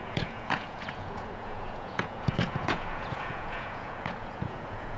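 Footballs being struck on a training pitch: about seven sharp thuds at irregular intervals, the loudest a little past halfway and near the end.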